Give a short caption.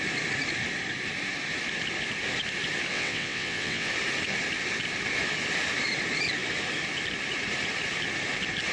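Steady wind rush and road noise on a moving motorcycle's camera.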